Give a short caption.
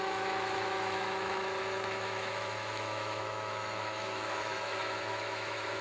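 Small unmanned crop-spraying helicopter flying low.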